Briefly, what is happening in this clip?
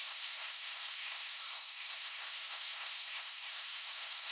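Angle grinder grinding the cutting edge of a steel lawn mower blade held in a sharpening jig.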